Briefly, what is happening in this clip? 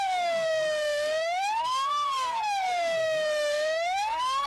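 Police car siren sounding loudly.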